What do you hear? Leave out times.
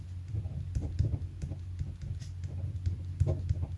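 Pen writing on paper: faint, irregular scratches and taps of handwritten strokes over a steady low hum.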